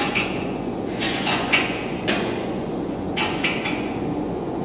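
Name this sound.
metal clanks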